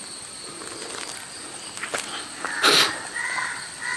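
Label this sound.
animal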